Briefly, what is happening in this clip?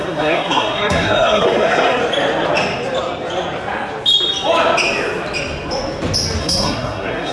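Indoor high school basketball game in a gym: the ball bouncing on the hardwood court, with short high squeaks from sneakers and players and spectators talking and calling out, all echoing in the large hall.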